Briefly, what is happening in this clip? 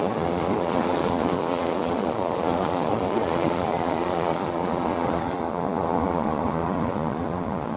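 Freight train's open-top wagons rolling past, a steady rumble and clatter of steel wheels on the rails.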